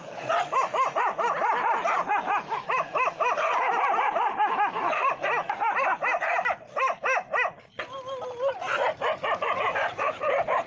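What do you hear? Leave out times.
Dogs barking aggressively in a face-off, rapid barks coming almost without pause.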